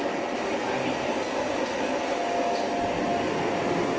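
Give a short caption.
Gas jets of a commercial double wok burner range burning at high flame: a steady, unbroken rushing noise.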